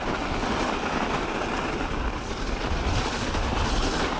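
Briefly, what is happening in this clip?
Specialized Kenevo SL e-mountain bike rolling down a snowy trail: a steady rumble of tyres over snow and frozen ground, with the bike rattling over the bumps.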